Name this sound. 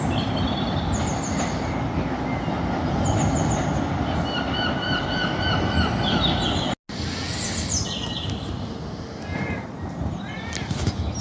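train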